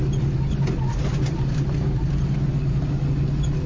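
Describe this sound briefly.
Off-road vehicle's engine running steadily under way, with road noise and a few sharp knocks and rattles scattered through.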